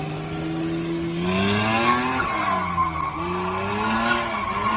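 BMW convertible's engine revving up and down as the car spins donuts, with its tyres squealing. The engine note climbs about one and a half seconds in, drops back, then rises again.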